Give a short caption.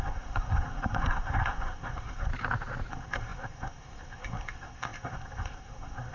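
Mountain bike ridden fast down a forest dirt trail, heard from a mounted camera: wind buffeting, tyre noise and a constant patter of rattles and knocks over roots and bumps.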